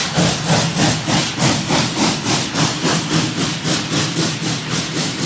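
Steam train running: a rapid, even chuffing, about five beats a second, over a steady low rumble, easing off slightly toward the end.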